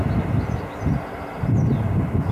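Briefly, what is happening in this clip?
A train passes out of sight.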